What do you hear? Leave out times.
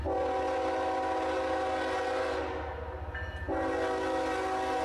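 Diesel locomotive air horn sounding a series of blasts, several of them long, separated by short breaks.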